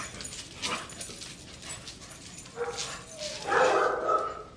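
Several dogs playing rough and barking. The loudest stretch comes about three to four and a half seconds in.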